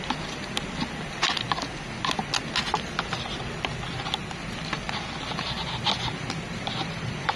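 Wooden chopsticks stirring noodles in an instant noodle cup: irregular wet clicks and taps against the cup wall, with a cluster of louder ones about one to two and a half seconds in.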